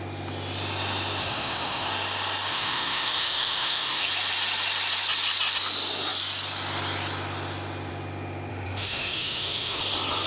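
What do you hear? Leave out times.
Handheld soda-blasting gun spraying compressed air and baking-soda media onto a carburettor body: a loud, steady hiss.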